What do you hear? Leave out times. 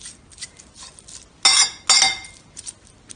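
Metal fork and spoon clinking against a ceramic bowl while lifting and sorting noodles.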